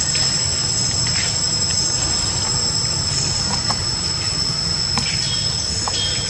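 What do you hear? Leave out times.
Insects droning steadily in two high-pitched tones, over a low steady rumble, with a few faint clicks scattered through.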